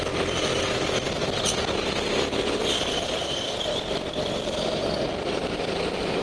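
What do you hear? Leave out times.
Go-kart engines running, rising and falling in pitch as the karts accelerate out of corners and lift into them, with tyre squeal in places.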